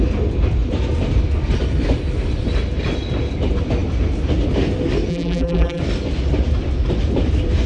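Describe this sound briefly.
Train running along the track, its wheels clicking over the rail joints.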